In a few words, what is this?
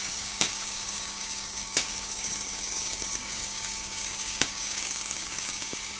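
toy train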